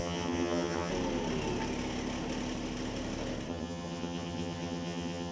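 The engine of an old military vehicle under restoration, running just after being started. Its speed rises and falls back over the first couple of seconds, then it settles into a steady idle.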